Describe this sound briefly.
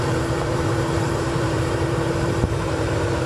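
New Holland 8070 combine harvester running steadily as it cuts rice.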